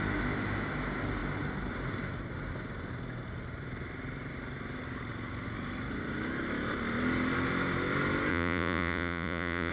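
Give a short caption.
Quad (ATV) engines running at trail speed inside a rock tunnel, a steady drone.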